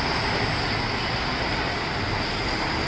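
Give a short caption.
Diesel express coach bus driving past close by and pulling away.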